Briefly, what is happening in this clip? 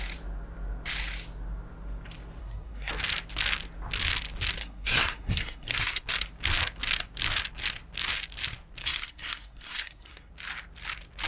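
Plastic roller-ball rope massager rolled back and forth over the shoulders and neck: its spiky plastic rollers give a quick clicking rattle.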